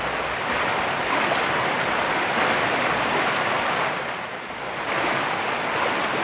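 Fast, muddy floodwater of a river rushing and churning over rocks, a steady hiss of moving water that eases briefly about four seconds in.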